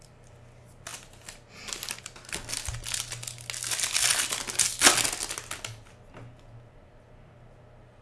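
Foil trading-card pack wrapper crinkling as it is pulled open by hand. The crackle starts about a second in, is loudest about halfway through, and dies away near the end.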